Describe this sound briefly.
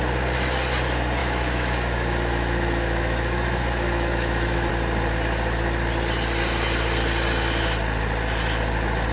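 An engine idling steadily with a low hum.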